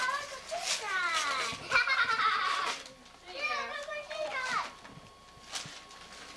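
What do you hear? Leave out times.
Young children's voices.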